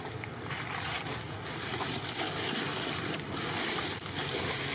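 Outdoor ambience: a steady hiss with scattered short rustles and clicks, the loudest about two and a half to four seconds in.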